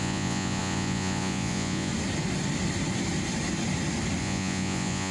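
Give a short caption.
Steady, unbroken drone of engines and machinery around an airliner being refuelled by a hydrant dispenser truck, with a thin steady high whine above it.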